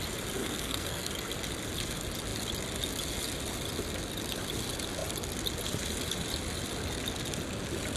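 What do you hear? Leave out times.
Steady heavy rain falling and splashing, an even hiss with a few sharper drop ticks here and there.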